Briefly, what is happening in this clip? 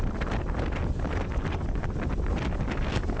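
Wind buffeting the microphone over a steady low rumble of a vehicle driving along a wet road, with a thin high whine throughout.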